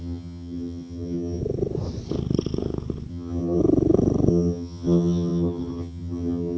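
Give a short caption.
Siamese cat purring steadily.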